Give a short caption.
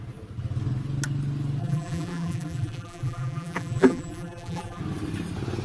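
Steady low motor hum from a nearby machine running.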